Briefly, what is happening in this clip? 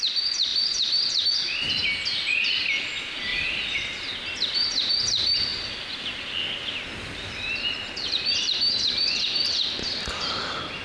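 Woodland birds singing, many short chirping notes repeating and overlapping, over a faint background hiss.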